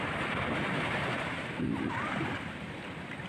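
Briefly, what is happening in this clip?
Small waves washing onto a sandy beach at high tide.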